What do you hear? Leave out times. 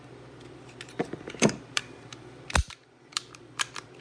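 Metal clicks and clacks of a Kahr pistol being field-stripped by hand.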